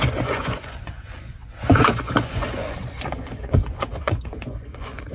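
Inside a car cabin: faint rustling and small knocks of someone moving in the seat, with a louder knock about two seconds in, over a low steady rumble.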